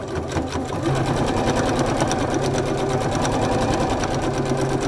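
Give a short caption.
Electric domestic sewing machine stitching fabric.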